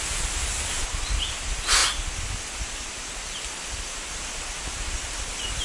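Outdoor wind rumble and rustling on the microphone, with a short burst of noise about two seconds in. A few faint, short high bird chirps come through now and then.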